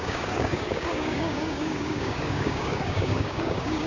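City traffic on a rain-wet road: a steady hiss of tyres on wet asphalt over a low engine rumble. A faint wavering tone comes and goes over it.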